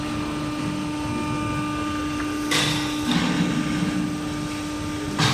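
Aluminum panel roll forming machine running with a steady hum and tone, with two louder noisy bursts, about two and a half seconds in and again near the end.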